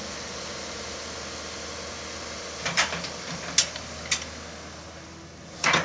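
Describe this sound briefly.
Caterpillar 320CL hydraulic excavator's diesel engine running steadily under load as the machine swings and works its boom and bucket, with a scatter of sharp metal clanks.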